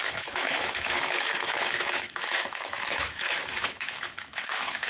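Sealed paper packet of citric acid crinkling and crackling with many small irregular crackles as gloved hands twist, crumple and pull at it, trying to get it open.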